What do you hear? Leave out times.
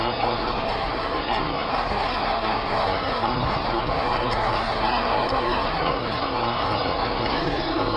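Wheel loader's diesel engine running steadily under load while pushing snow, heard from inside the cab.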